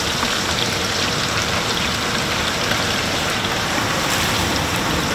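Chunks of wild pork just dropped into hot oil, sizzling steadily as they start to fry into chicharron.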